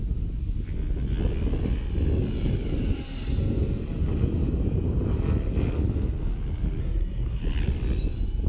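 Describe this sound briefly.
Align T-Rex 550E electric RC helicopter flying.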